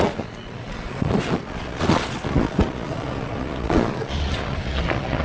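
A run of irregular sharp knocks and thuds, about eight in all, from a wire shopping cart being loaded with cardboard snack boxes and pushed along, its metal frame rattling.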